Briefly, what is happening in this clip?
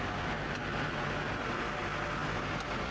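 Steady industrial machinery noise of a steel continuous-casting shop: an even, loud din with a low hum and a faint steady whine, unchanging throughout.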